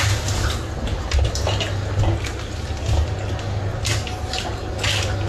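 Metal spoon clicking and scraping against a ceramic bowl while someone eats sticky rice, with chewing and mouth sounds; a few sharp clicks come scattered through, more of them in the second half.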